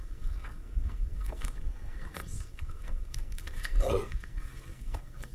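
Choppy water slapping against a small boat's hull, under a steady low rumble, with scattered small clicks and knocks.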